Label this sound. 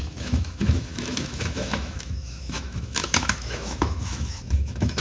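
shipping label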